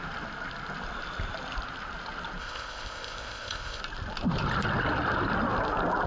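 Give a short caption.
Scuba diver breathing through a regulator, muffled by the underwater camera housing.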